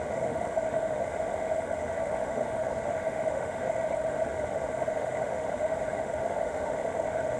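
River water running over rocks in a shallow stream, a steady rushing.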